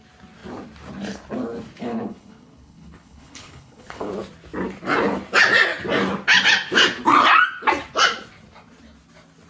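Two puppies, a Bhotia and a Labrador, barking and growling as they play-fight. A few softer short calls come in the first couple of seconds, then a louder, quicker run of barks from about five to eight and a half seconds in.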